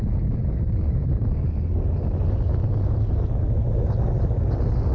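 Steady wind noise on the microphone of a camera riding on a moving motorcycle, over the drone of the engine and road noise.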